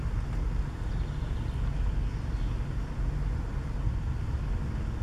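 Wind rumbling on a compact camera's microphone, an uneven low buffeting.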